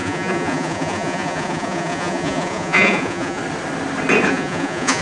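Steady rushing hiss of a gas wok burner on a high flame, with three sharp metal clanks of the wok and utensils: the loudest about three seconds in, then two more close together near the end.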